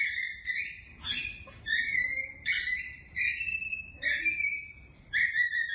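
A small dog whining: about a dozen short, high-pitched cries, roughly two a second.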